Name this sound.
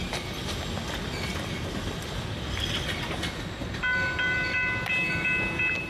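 freight train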